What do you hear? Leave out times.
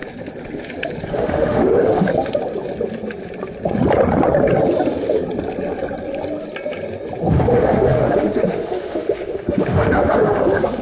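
Scuba regulator breathing heard underwater.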